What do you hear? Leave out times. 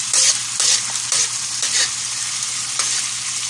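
Food frying in a steel wok with a steady sizzle.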